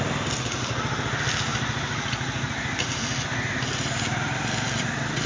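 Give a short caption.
Stick welding with an inverter arc welder on chain links: the arc crackles in repeated short bursts, over a steady low hum.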